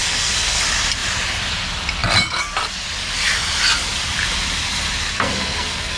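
Sauce and cornstarch slurry sizzling on a hot steel flat-top griddle, a steady hiss, as a metal spatula scrapes and stirs the stir-fry across the plate. There is a brief clatter of the spatula about two and a half seconds in.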